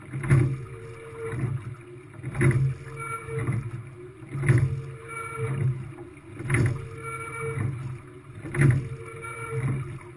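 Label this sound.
rowing boat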